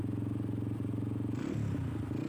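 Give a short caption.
Yamaha Scorpio single-cylinder four-stroke trail-bike engine running through a custom stainless twin-silencer racing exhaust. It is blipped again and again.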